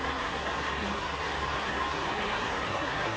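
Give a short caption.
Heavy diesel engines of fire apparatus idling: a steady low rumble with a faint steady whine over it.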